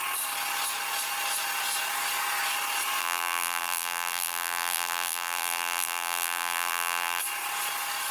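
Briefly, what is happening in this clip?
Belt sander running while an aluminium sheet is sanded against its belt.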